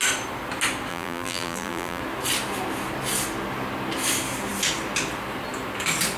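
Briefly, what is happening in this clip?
Manfrotto tripod leg tubes being handled and slid against each other: a dozen or so light clicks, clacks and short scrapes at irregular intervals.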